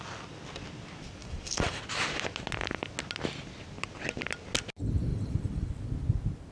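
Close handling noise: a quick, irregular run of sharp clicks and knocks as fingers grip and fumble the action camera, the loudest one near the end. After an abrupt change it gives way to a low, uneven rumble.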